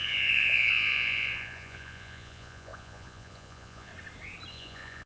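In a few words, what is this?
raptor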